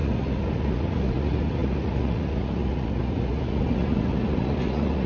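Pasig River ferry's engine running steadily while the boat is under way, a loud, even low drone heard from inside the passenger cabin.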